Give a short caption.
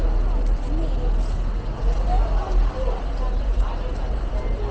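Busy street ambience: a steady low rumble of vehicle traffic under indistinct chatter of people nearby.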